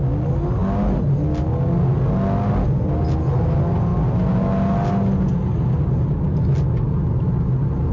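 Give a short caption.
Mercedes-AMG A35's turbocharged four-cylinder engine pulling hard in Sport Plus mode, heard from inside the cabin: the engine note climbs in pitch several times as it accelerates through the gears, over a steady loud low drone of engine and road, with occasional short sharp cracks.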